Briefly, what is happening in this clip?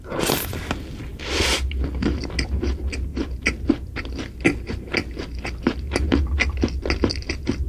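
Close-miked chewing of a chocolate-coated snack cake, with crackling clicks from the chocolate shell and a few louder crunches.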